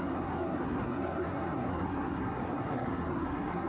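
Airliner cabin noise in cruise: the steady low drone of the engines and the airflow, heard from inside the cabin.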